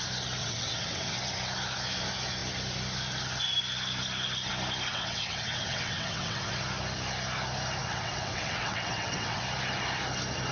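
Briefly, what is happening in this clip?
Propeller aircraft engine running steadily, a constant low drone.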